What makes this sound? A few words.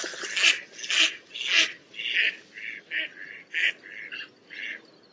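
duck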